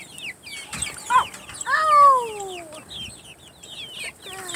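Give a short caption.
Young chickens peeping and clucking in a rapid string of short, high, falling chirps.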